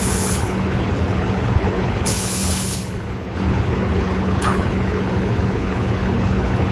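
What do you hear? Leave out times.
Gravity-feed compressed-air paint spray gun hissing as paint is sprayed onto a motorcycle fender in passes, the hiss cutting out briefly between trigger pulls several times, over a steady low hum.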